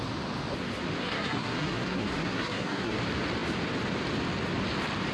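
River flowing, a steady rushing noise, with wind blowing on the microphone.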